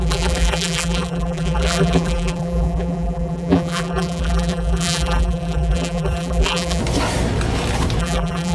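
Cardboard record mailer being handled and pulled open, with rustling and scraping of cardboard and tape, and two sharp knocks, one about three and a half seconds in and one nearly six and a half seconds in.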